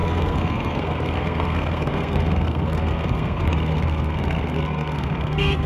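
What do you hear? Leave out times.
Moving vehicle on a wet road: a steady low engine hum under a continuous rushing of wind and tyre noise.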